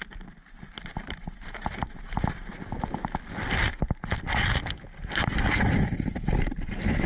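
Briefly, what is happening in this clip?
Footsteps and rustling gear on a forest floor of dry twigs and leaf litter.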